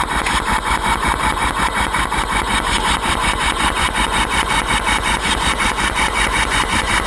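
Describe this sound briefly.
Lawn sprinkler spraying water right at the camera, its jet going in a fast, steady pulsing rhythm.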